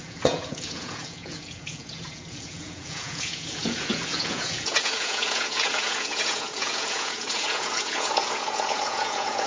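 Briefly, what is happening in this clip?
Tap water running into a stainless steel bowl and splashing as bean sprouts are rinsed, stopping and starting again.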